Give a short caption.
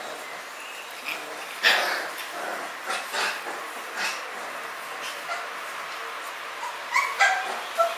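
Samoyed puppies at play giving short yips and small barks at irregular intervals.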